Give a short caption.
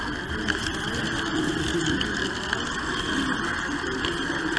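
Model train running along the track with the camera riding on it: a steady hum of motor and wheels rolling on the rails, with a few faint clicks.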